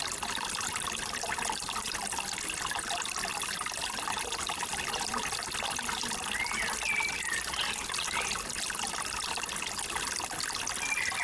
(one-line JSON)
{"title": "Нагірна вул., Вінниця, Вінницька область, Україна - Alley12,7sound14stream", "date": "2020-06-27 13:40:00", "description": "Ukraine / Vinnytsia / project Alley 12,7 / sound #14 / stream", "latitude": "49.21", "longitude": "28.46", "altitude": "246", "timezone": "Europe/Kiev"}